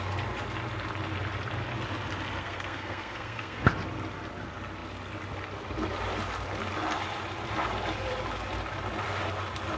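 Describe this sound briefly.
Chicken pieces frying in spiced masala in a non-stick pan, a steady sizzle.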